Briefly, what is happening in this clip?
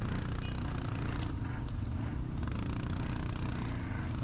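ATV engine running with a steady low drone, under a rushing noise and scattered knocks.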